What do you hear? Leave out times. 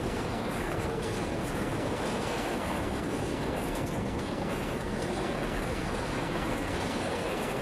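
Freight train cars rolling past, steady and loud: the rumble of steel wheels on rail with a clickety-clack over the rail joints, as enclosed autorack cars give way to double-stack container well cars.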